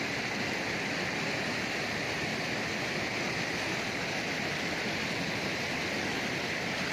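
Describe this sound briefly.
Clear mountain river rushing over boulders and splashing down small cascades, a steady, even rush of water.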